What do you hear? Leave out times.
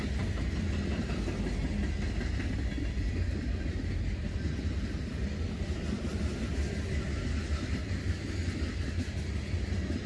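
Freight train cars rolling past.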